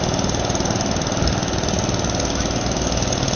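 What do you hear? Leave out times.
Mini-bike's small engine running steadily as it is ridden.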